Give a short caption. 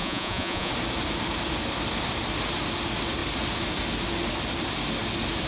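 Paddy rice drying and grain-handling machinery running: a steady, even rush of noise with a low steady hum beneath it.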